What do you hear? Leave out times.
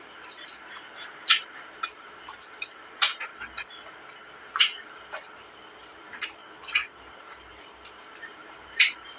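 Close-miked eating by hand: irregular wet mouth clicks and smacks while chewing rice and chicken curry, with fingers squishing rice on a plate, over a steady background hum.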